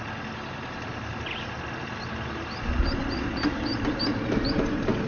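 Outdoor ambience: a bird gives a quick run of short, high, repeated chirps over a steady background. A low rumble swells about two and a half seconds in, with a few sharp clicks.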